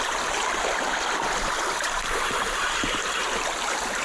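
Shallow river water flowing steadily, an even rushing wash, with a few faint clicks.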